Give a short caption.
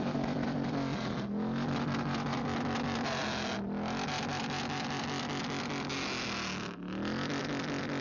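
Pickup truck V8 engines revving through their exhausts, the pitch climbing and falling over and over, with sudden breaks between clips.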